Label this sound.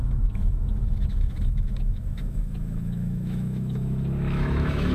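car engine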